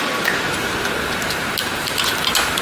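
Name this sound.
headlight housing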